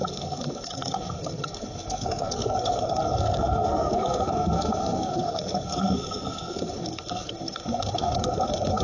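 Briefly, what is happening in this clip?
Underwater sound through a diving camera.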